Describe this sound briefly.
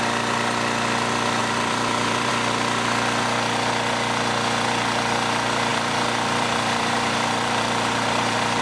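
Coleman Powermate 1500 portable generator's small engine running at a steady speed, an even drone with a buzzing rattle.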